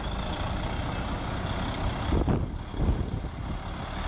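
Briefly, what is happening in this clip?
DAF CF articulated lorry's diesel engine running at low speed as it reverses a semi-trailer, with a reversing alarm beeping.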